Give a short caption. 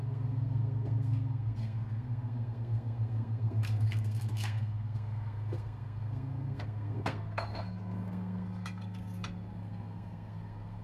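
Metal clinks and knocks from a steel triple clamp being handled on a shop press.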